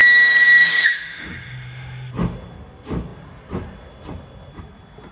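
Steam locomotive whistle blowing one steady high note that cuts off about a second in. Then comes a hiss, and from about halfway through, the slow exhaust chuffs of the engine pulling away, about one every 0.6 seconds.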